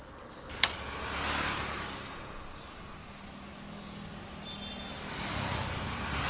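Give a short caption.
A vehicle engine running steadily.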